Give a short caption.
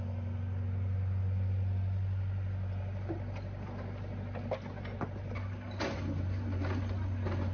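Diesel engine running steadily at the dig site, with scattered sharp knocks and clatters as the mini excavator's bucket digs into dirt and broken concrete rubble.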